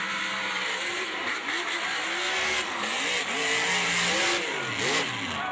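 Mud truck's engine revving, its pitch rising and falling over and over as the throttle is worked on and off.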